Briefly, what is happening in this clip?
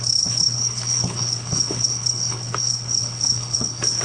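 Dense chorus of two-spotted crickets (Gryllus bimaculatus) chirping, a steady high pulsing trill. Scattered rustles and knocks come and go over it, and a low steady hum runs underneath.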